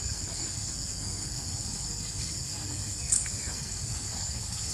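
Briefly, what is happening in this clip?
Steady high-pitched insect chorus, over a low rumble.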